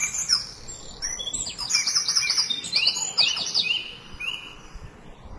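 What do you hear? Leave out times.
Songbirds singing: runs of clear repeated notes and fast high trills, with brief lulls.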